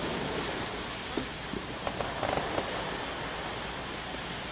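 Aerial fireworks display: a shell bursts with a bang right at the start. A steady crackling hiss follows, with a few scattered pops in the middle.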